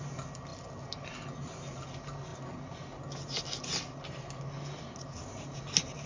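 A small kitchen knife trimming excess skin and fat off a raw chicken leg on a wooden cutting board: quiet scraping and cutting with a few sharp clicks of the blade against the board, the sharpest about five and a half seconds in. A low steady hum runs underneath.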